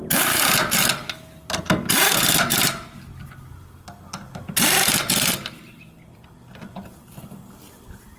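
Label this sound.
impact wrench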